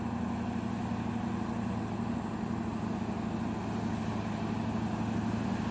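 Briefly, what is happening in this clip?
Scania R580 truck's V8 diesel engine running steadily, growing gradually louder.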